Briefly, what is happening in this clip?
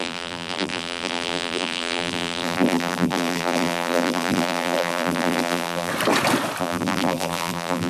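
Small wind-driven waves lapping and splashing against a rocky lakeshore, with many quick splashes.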